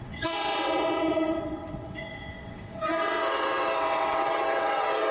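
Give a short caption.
Horn of an approaching MARC commuter train, sounded from the leading cab car at a grade crossing. It gives two blasts of several tones at once.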